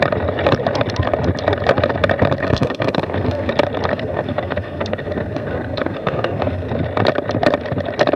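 Bicycle rolling slowly over a bumpy dirt trail while towed by dogs, with a constant jumble of small rattles and knocks from the bike.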